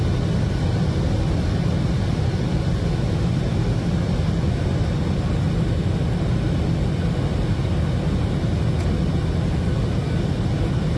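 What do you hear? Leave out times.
Cabin noise inside a Boeing 737-800 climbing after takeoff: the CFM56-7B jet engines and the airflow make a steady low drone, heard from a window seat over the wing.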